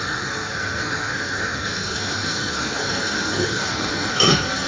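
Oil sizzling faintly and steadily in a frying pan, with a single sharp click about four seconds in.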